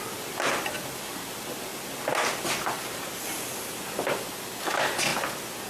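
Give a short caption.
Scattered light knocks and taps, about eight in all, as a wooden support piece is handled and pressed into place against the wooden pinball cabinet.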